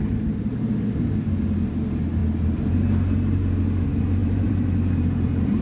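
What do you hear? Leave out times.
Bugatti Chiron Super Sport 300+'s quad-turbo W16 engine being started.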